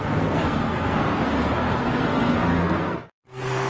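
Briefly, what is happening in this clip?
Mercedes-AMG GT R Pro's twin-turbo V8 running with a low, steady note as the car drives through traffic.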